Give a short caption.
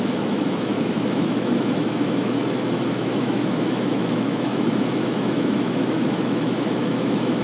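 Steady engine and airflow noise inside the cabin of a regional airliner climbing after take-off, with a constant low hum beneath it.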